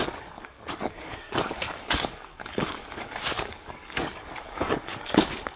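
Footsteps of a hiker walking on a narrow dirt track littered with dry leaves, about two steps a second.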